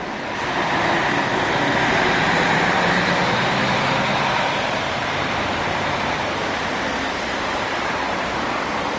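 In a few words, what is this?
coach bus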